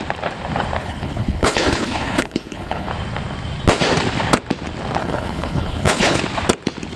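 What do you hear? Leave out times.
A 500-shot aerial firework cake firing.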